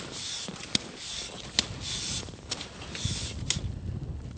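Skis swishing through snow in a steady stride, about one hissing swish a second, with a few sharp clicks in between.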